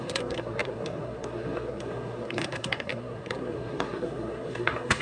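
Metal spoon stirring stiff cookie dough in a plastic tub: faint scattered clicks and taps of the spoon against the container, bunched together about two and a half seconds in and again near the end.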